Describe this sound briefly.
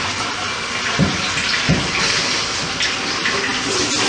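Water running from a bathroom tap into a ceramic washbasin, with a few knocks as things are handled in the basin.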